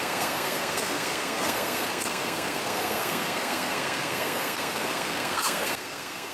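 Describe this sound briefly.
Steady rush of a valley stream.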